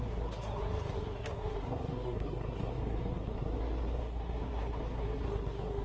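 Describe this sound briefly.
Small motorcycle engine running steadily while being ridden, with wind rumbling on the microphone.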